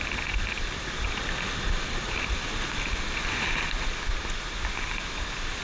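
Wind buffeting the microphone in uneven low gusts over the wash of sea waves on a rocky shore, with scattered light clicks of fishing tackle being handled.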